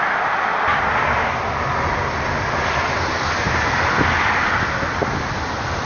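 Snowmelt-swollen Truckee River rushing as a steady hiss, joined about half a second in by the low rumble of a vehicle.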